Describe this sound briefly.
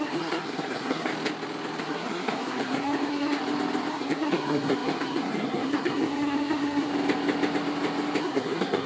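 1989 Kawasaki KX500's two-stroke single-cylinder engine idling steadily.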